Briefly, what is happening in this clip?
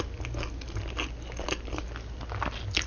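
A person chewing soft bread close to a microphone, with wet mouth clicks and small crackles of crust throughout, over a steady low hum.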